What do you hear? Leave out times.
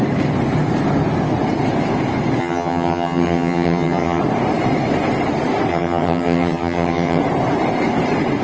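KA Ambarawa Ekspres passenger train passing.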